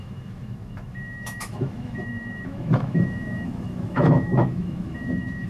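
Siemens Avenio tram standing at a stop with its door warning beeping, a short high beep about once a second, over the steady low hum of the tram. A few loud knocks and a short hiss come in between the beeps.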